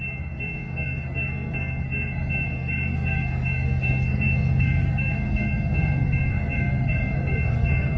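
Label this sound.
freight train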